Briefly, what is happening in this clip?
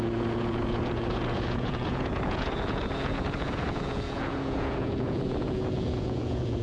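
Motorcycle engine running under way, its note rising and falling several times, with wind rushing over the microphone.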